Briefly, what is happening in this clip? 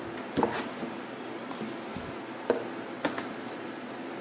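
Hands handling a white iPad 2 and its cardboard box.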